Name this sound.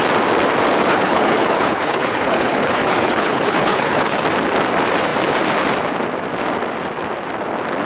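wind noise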